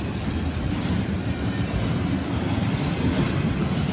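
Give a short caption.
BNSF intermodal freight train's double-stack container cars and trailer flatcars rolling past: a steady rumble of wheels on rail.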